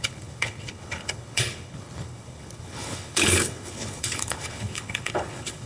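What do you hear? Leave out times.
Hand-tool and handling noises. First a few small sharp clicks as a hex key tightens the screws of a 3D-printed PETG clamp block.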